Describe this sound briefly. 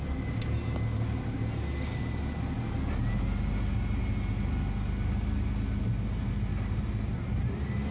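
SDLG 936 wheel loader's diesel engine running while the bucket is tilted and the lift arms are raised and lowered, with the hydraulics whining in pitches that rise and fall several times.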